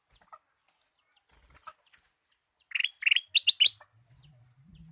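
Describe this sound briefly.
Caged kutilang emas (ruby-throated bulbul) moving about with wing flaps and giving two short runs of quick, rising chirps.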